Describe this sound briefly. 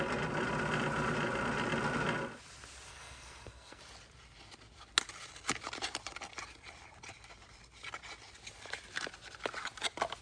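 Benchtop drill press running a buffing wheel charged with jeweler's rouge, polishing a steel nail setter.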